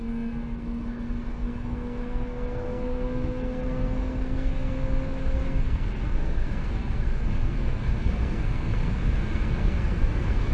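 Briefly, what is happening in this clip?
2011 Chevy Volt heard from inside the cabin at track speed: steady road and wind noise.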